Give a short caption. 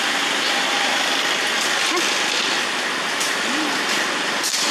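Outdoor background noise.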